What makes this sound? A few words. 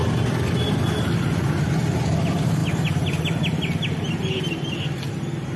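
motorcycle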